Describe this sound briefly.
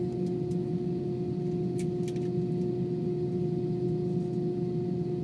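Jet airliner cabin noise while taxiing: the engines running with a steady drone and hum.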